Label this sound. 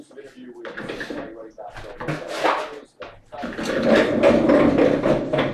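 television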